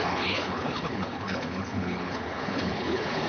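A steady, noisy rumble with faint, muffled voices.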